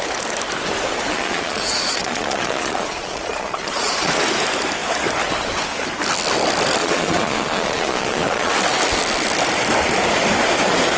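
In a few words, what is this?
ocean waves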